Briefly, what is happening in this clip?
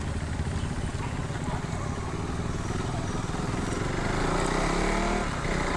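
Motorcycle engine running as the bike is ridden along a road, heard from the rider's camera.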